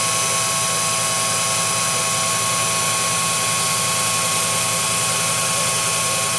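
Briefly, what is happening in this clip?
Electric-motor-driven vane air compressor running steadily under load, a constant hum with several fixed tones over a hiss, as its outlet is throttled to build delivery pressure.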